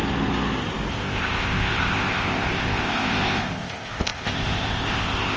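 Pickup truck engine running under load as it pulls a heavy truck camper by a tow chain on wet grass, its sound easing twice. A single sharp click about four seconds in.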